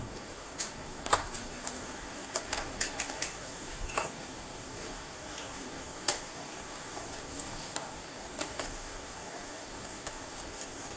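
Small, sharp, irregular clicks and taps of precision hand tools working on an opened iPhone 7 Plus, over a faint steady high-pitched whine.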